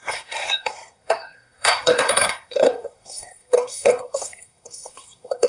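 Irregular scrapes and clinks as a silicone spatula with a metal handle is worked around a stainless steel mixing bowl, scraping together soft, buttery shortbread dough.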